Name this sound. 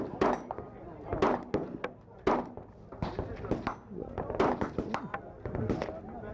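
pistol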